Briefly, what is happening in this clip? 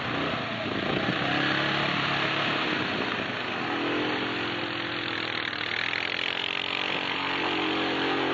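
A 450 cc ATV engine revving up and down again and again as the quad is ridden hard.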